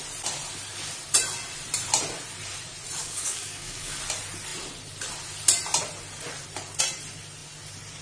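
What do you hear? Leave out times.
Flat steel spatula scraping and knocking against a metal kadai as diced potatoes and greens are stirred, over a steady sizzle of frying.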